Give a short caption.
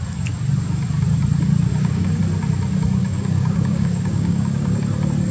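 A steady low engine rumble, like a motor vehicle idling nearby, with a constant faint high-pitched whine above it and a few small clicks.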